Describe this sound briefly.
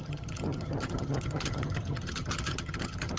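Wind buffeting the microphone and tyres rumbling over a dirt trail as a Voodoo Bizango hardtail mountain bike rides downhill, with dense clicking and rattling from the bike and the ground.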